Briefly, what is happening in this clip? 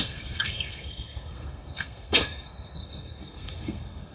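Sparse faint metallic clinks and taps as steel wire cattle and kennel panels are handled and shifted, with a few bird chirps. It opens with the fading ring of a metal clang.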